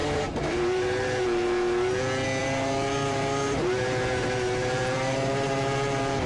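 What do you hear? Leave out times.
Naturally aspirated three-rotor Mazda 20B rotary engine of a rally Mazda RX8, heard from inside the cockpit at full throttle, its pitch climbing and dropping again and again through the gears, with a few brief dips in level.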